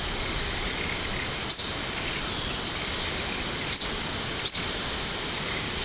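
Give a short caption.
Forest ambience: a steady high insect drone.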